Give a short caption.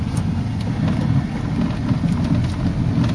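Steady low rumble of a car's engine and tyres, heard from inside the cabin while it drives along an unpaved road.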